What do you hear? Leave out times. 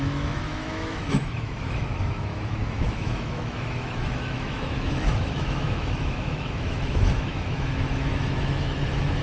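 Sports car engine accelerating hard.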